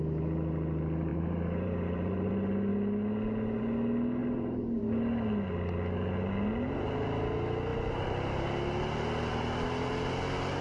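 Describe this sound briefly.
Mercedes CL 600 twin-turbo V12 with a RENNtech tune and straight-piped exhaust, running as the throttle varies.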